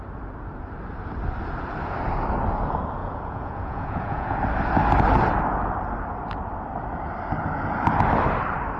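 Road traffic passing on a wide city street: the noise of tyres and engines swells and fades as vehicles go by, loudest about five and eight seconds in.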